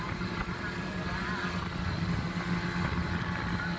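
Ski-Doo snowmobile running at a steady trail speed, heard from the rider's seat; its engine note holds even with no revving or changes.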